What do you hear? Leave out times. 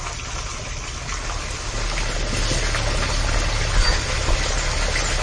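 Hands squelching and working a wet, freshly watered chilli-masala marinade in a steel bowl.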